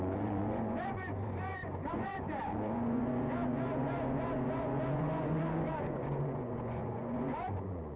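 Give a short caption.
Fiat 126p rally car's air-cooled two-cylinder engine heard from inside the car under hard driving on a gravel stage, its revs rising and falling with gear changes.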